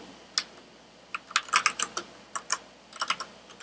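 Computer keyboard typing: separate keystrokes in short, irregular bursts, with a quick run of keys about one and a half seconds in.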